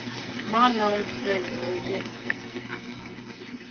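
Brief, indistinct talking in a kitchen: a short spoken phrase about a second in and a few quieter words after it, over a steady rushing hiss.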